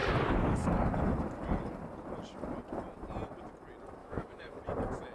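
A loud thunderclap that sets in suddenly and rolls on as a deep rumble, slowly fading, with a second swell about four and a half seconds in.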